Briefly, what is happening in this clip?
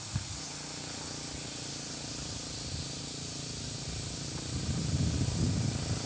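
A motor vehicle's engine passing by.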